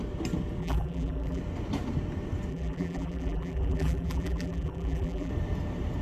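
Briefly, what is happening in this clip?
Parked fire engine running steadily, a low rumble with a faint steady whine, broken by a few sharp knocks of equipment.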